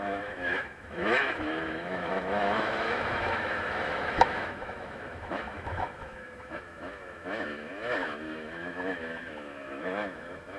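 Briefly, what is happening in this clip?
Dirt bike engine ridden on a motocross track, revving up and down again and again as the rider works the throttle and gears.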